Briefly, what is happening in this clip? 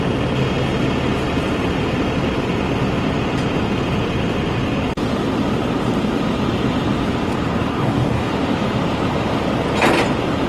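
Large diesel engine of a fire engine idling steadily, a constant low rumble.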